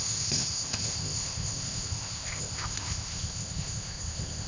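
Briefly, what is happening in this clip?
Steady chorus of insects, a continuous high-pitched buzz in two close pitches, over a low steady rumble.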